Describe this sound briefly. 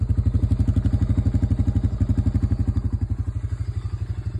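A 1996 Honda FourTrax 300 ATV's air-cooled single-cylinder four-stroke engine idling steadily.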